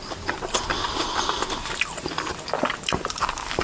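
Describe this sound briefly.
Close-miked chewing and mouth sounds from eating a chopped deli sub on a soft sub roll, soft clicks and crackles throughout.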